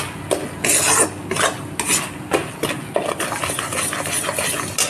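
Metal spatula scraping and stirring flour as it roasts in butter in a metal kadhai, the roux stage of a white sauce. Sharp scrapes come about twice a second, then turn to softer, steadier rubbing about three and a half seconds in.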